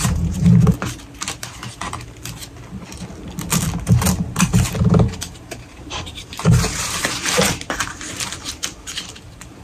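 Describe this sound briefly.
Paper being handled and trimmed for a craft journal: faint, irregular light clicks and rustles.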